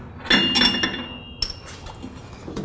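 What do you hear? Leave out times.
Ratchet wrench clicking in short strokes as it backs out the bolt under the lawn tractor's motor pulley, with metal tools scraping on the pulley and spindle.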